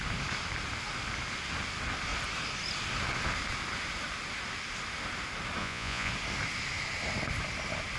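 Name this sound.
wind and surf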